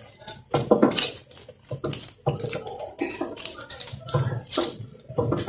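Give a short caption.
Fingers pressing lemon pieces down into a jar to pack it for preserved lemons: a quiet run of irregular small taps, squishes and rubs against the jar.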